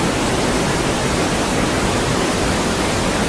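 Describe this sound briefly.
Waterfall plunging into a pool.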